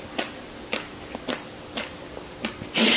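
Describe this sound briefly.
A man's mouth and breath as he endures the burn of the super-hot Paqui One Chip: scattered lip smacks and mouth clicks, a few short low hums, and puffs of air blown out through pursed lips.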